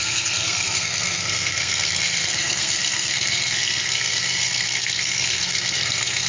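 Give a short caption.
Ford 5.0 HO V8 idling steadily just after a cold start, breathing through BBK shorty headers, a BBK off-road H-pipe without catalytic converters, and a Pypes Violator stainless catback.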